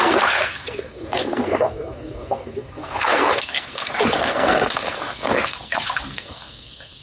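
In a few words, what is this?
wading water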